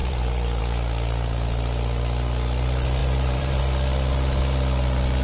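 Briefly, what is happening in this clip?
Mahindra tractor's diesel engine running under heavy load while hauling a loaded trailer.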